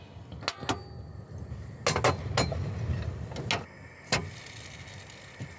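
A handful of sharp, irregular clicks and clinks of metal and glass at a built-in gas hob, as its glass lid is lifted, the burner is lit and a Ridgemonkey sandwich toaster pan is set on it.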